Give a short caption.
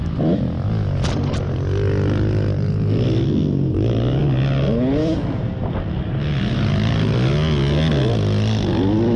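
KTM 85 two-stroke motocross bike engine heard on board while ridden hard on a dirt trail, revving up and dropping back over and over with the throttle and gear changes.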